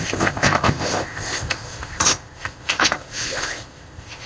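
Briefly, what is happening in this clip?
Irregular metallic clinks and knocks of hand tools against engine parts, with jacket fabric rustling.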